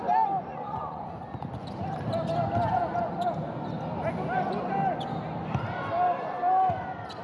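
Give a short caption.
Basketball game in play: sneakers squeaking repeatedly on the court and the ball bouncing, over steady background noise.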